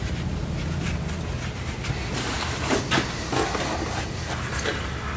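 Light handling on a workbench as thin wooden scabbard-core strips and leather are shifted and laid down, with two quick knocks close together about three seconds in.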